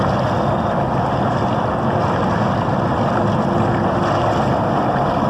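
Steady low rushing noise, like wind on the microphone, with no distinct events.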